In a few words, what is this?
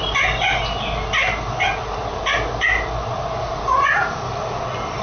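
magpie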